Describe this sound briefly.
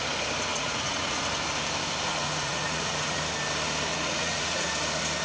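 Diesel engine of a Tata tractor-trailer truck running steadily at low speed as the truck moves slowly through a practice course, with a low hum beneath a steady wash of noise.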